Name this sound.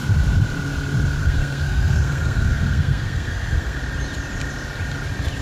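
frog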